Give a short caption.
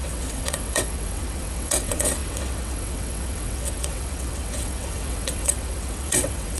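Lock pick and tension tool working the pins of a brass pin-tumbler lock cylinder.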